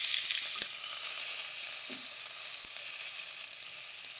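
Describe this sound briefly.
Sea bream fillets sizzling in hot oil in a waterless pot as they are seared, with a few light taps of the cooking utensil.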